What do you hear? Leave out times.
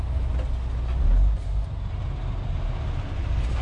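MAN TGX 470 truck's six-cylinder diesel engine and road noise heard from inside the cab while driving: a steady deep rumble that swells and eases, with a few short knocks.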